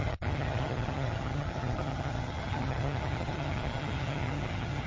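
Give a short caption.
Crawler excavator's diesel engine running steadily as the machine works and tracks.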